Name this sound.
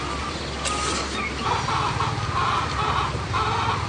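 chicken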